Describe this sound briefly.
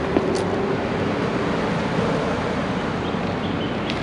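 Car-park ambience.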